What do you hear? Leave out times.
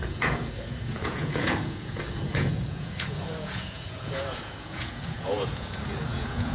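Metal knocks and clunks from the aluminium trailer's doors and compartments being handled.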